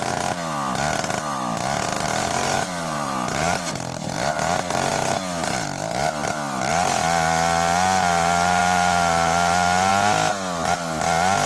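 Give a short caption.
Stihl two-stroke chainsaw cutting through a felled tree trunk at high revs.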